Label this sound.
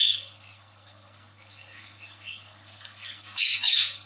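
myna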